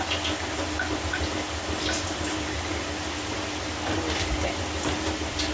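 Kitchen sounds during cooking: a steady low hum, with light clicks and taps of utensils scattered every second or so.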